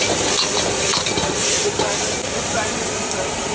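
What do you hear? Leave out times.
Egg and tomato masala sizzling in a large wok over a gas burner while a long metal ladle stirs and scrapes it, with repeated sharp clinks of the ladle against the pan.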